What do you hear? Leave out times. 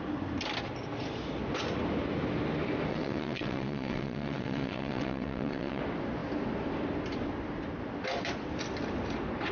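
Scattered metallic clicks and clanks from the parts of a motorcycle trailer being handled and taken apart, over a steady low background hum.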